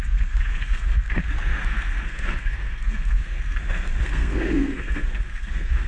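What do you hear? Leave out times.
Wind buffeting the microphone and choppy water slapping against a small boat's hull.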